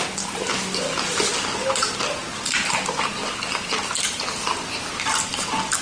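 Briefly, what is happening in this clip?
Close-up mouth sounds of eating ayam geprek, smashed fried chicken in sambal: wet chewing and smacking with many sharp, irregular clicks.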